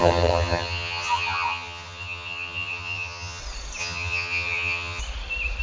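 Wild turkey gobbler gobbling once, lasting under a second at the start. A thin, steady, high trill runs on in the background.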